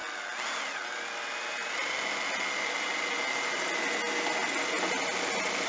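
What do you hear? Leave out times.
Cordless drill with a 7 mm bit running steadily as it bores through a cardboard template into the truck's front wing panel.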